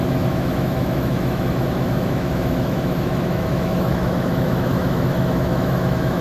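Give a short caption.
3-megawatt diesel backup generator set running steadily inside its enclosure, a deep even drone with a low hum. It gets louder.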